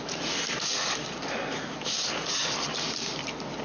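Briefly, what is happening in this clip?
Pencil scratching on paper in a few short writing strokes, with scattered light clicks.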